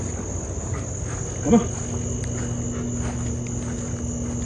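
Night chorus of crickets, a steady high chirring, over a steady low hum. About two seconds in there is one short, pitched, rising call.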